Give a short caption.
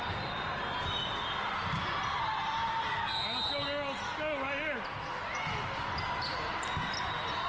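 Volleyball match in a gym: a steady din of many voices, with frequent thuds of balls being hit and bouncing on the court.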